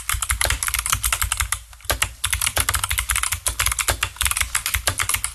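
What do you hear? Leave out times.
Fast continuous typing on a custom full-size mechanical keyboard with stock Kailh Box Jade clicky switches and foam inside the case: a dense stream of sharp clicks.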